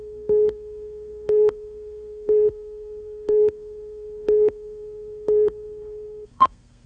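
Countdown slate audio on a commercial master tape: a steady test tone with a louder beep once a second, six beeps in all. The tone cuts off about six seconds in, followed by one short, higher blip.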